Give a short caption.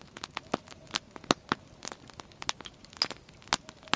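Log fire crackling.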